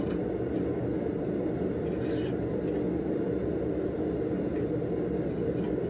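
Steady low roar of the forge running in the shop, with a faint short scrape of steel about one and a half seconds in as the hook is adjusted on the rod.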